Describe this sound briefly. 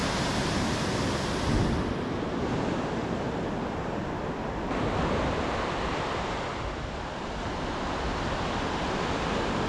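Ocean surf breaking and washing up a sandy beach: a steady rush that swells and eases as the waves come in.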